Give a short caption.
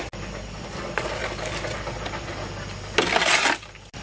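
Soil and compost being shovelled from a metal wheelbarrow.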